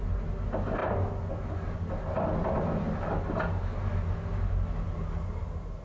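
Ride inside a 1963 Schlieren traction elevator car travelling up, with a steady low hum from the moving car. Three sharp clicks come through it, the loudest about a second in. The hum eases near the end as the car comes to a stop at the floor.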